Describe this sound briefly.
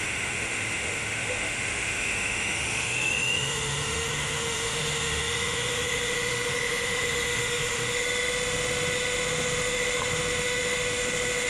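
S107c mini RC helicopter's small electric rotor motors whining.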